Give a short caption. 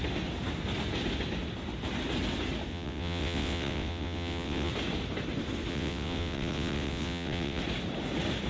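Freight train of tank cars and covered hoppers rolling past: a steady rumble of steel wheels on rail, with repeated clicks as the wheels cross rail joints.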